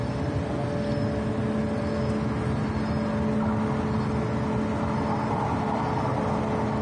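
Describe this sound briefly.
Passenger train pulling out of the station, running with a steady hum that holds several tones.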